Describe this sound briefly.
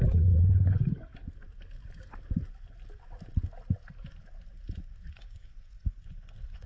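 Water sloshing and gurgling around a GoPro action camera in shallow surf, heard as an irregular muffled rumble with louder surges and scattered sharp clicks and knocks.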